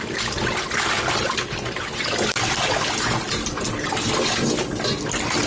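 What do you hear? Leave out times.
Water sloshing and dripping in a stainless steel bowl as handfuls of salted young radish greens are swished in shallow water for their final rinse and lifted out to drain, with many short splashes.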